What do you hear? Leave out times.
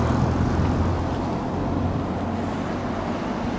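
Heavy tractor-trailer and escort vehicle driving slowly past, engine note rising and falling over the steady rumble of tyres.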